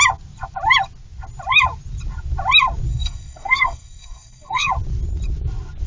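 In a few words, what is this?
owl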